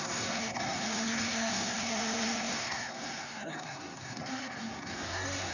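Echo PB-500T backpack blower's two-stroke engine running at a steady high throttle, blowing hard, then dropping back about two and a half seconds in and revving up again near the end. The blower now runs after its no-start fault was repaired.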